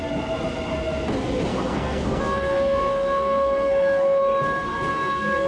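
Kintetsu limited express train pulling in alongside the platform, running with a rumble. From about two seconds in, a steady high-pitched squeal is held for several seconds as the train slows.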